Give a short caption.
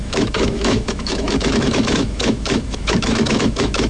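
Rapid typewriter typing.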